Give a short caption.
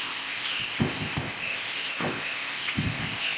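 Dense, continuous chorus of short high peeps from many day-old quail chicks crowded in crates.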